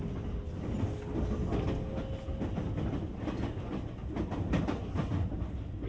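Running sound of a JR West 225 series 5000 electric multiple unit, heard from inside the passenger car: a steady low rumble of wheels on rail. From about halfway through there is a run of clicks and clatter from the wheels passing over rail joints.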